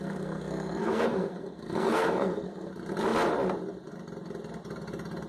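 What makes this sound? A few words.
motorcycle exhaust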